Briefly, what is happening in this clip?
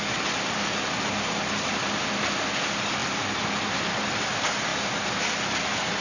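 Mineral processing machinery running: a steady engine and machine noise from a small gold washing plant.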